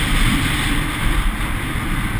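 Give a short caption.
Skis hissing and sliding over snow during a downhill run, with wind rushing over the microphone.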